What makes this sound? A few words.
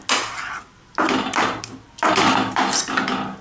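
spatula stirring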